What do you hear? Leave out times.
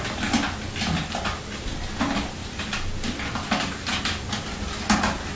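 Kittens scrambling and batting about on a carpeted cat tree.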